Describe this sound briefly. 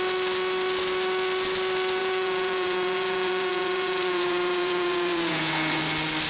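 Electric motor and propeller of a Mini Skywalker RC plane running at steady throttle, a sustained whine picked up on board over air rush.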